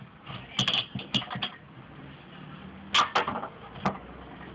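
A spanner and small metal stove parts being handled on a wooden table: a run of irregular sharp clicks and knocks, clustered about half a second in and again near the end, over a faint steady low hum.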